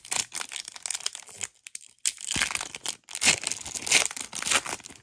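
Pokémon trading cards being handled and sorted: a dense run of crinkling and rustling with quick clicks, busiest in the second half.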